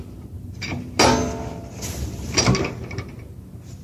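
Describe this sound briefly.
A steel four-way cross wrench is being fitted onto a car wheel's lug nuts and turned during a tyre change. It gives scattered metallic clicks and clinks.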